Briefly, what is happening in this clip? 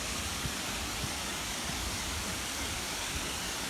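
Steady rushing of the Shiraito Falls, a broad curtain of many thin waterfalls spilling down a rock cliff into a shallow, rocky stream.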